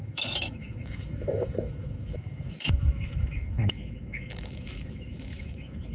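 Two sharp clicks, then a soft, fine crackle as white seasoning granules are poured from a glass onto chopped vegetables in a woven basket, over a low outdoor rumble.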